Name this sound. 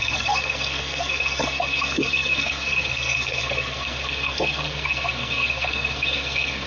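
band sawmill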